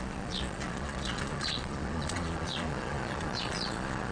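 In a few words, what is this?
bird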